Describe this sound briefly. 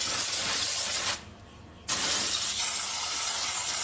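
Aerosol brake cleaner spraying in long hissing bursts into a crankshaft's oil passages to flush out anything stuck in them.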